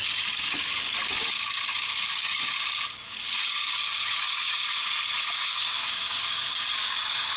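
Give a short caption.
HO-scale Alco C425 model diesel locomotive running on the layout, its motor and gear drive whirring steadily.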